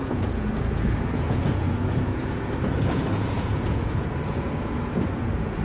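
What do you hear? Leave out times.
Interior of a double-decker bus on the move: a steady low engine hum and road rumble.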